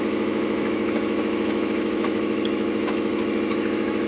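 A steady mechanical hum from a small motor running, with a few faint clicks near the end.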